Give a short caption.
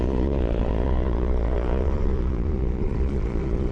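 Propeller-driven light aircraft flying low overhead.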